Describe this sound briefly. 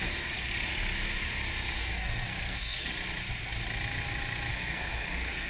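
Go-kart engine running at speed through the laps, its note rising and falling with the throttle through the corners.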